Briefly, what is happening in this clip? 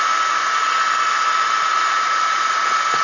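Steady machine hiss with a constant high-pitched whine from the powered-up diode laser engraver setup.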